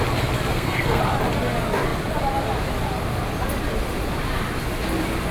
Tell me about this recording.
Walking through the market in the building, Binaural recordings, Zoom H4n+ Soundman OKM II